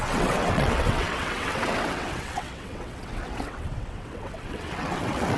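Sea waves washing in: one surge rushes up right at the start and hisses away over about three seconds, and another builds near the end, over a low steady rumble.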